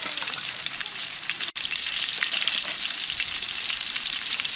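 Battered onion rings deep-frying in hot oil: a steady, dense sizzle full of fine crackling pops, which drops out for an instant about one and a half seconds in.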